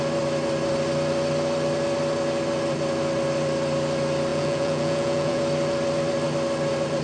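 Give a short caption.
Yamaha MT-10's crossplane inline-four engine under way.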